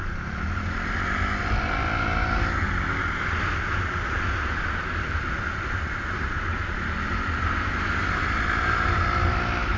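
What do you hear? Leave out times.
Wind rushing over a motorcycle-mounted action camera at riding speed, over the running engines of the motorcycles and scooters. The engine note rises a few times as the bikes accelerate through the corners.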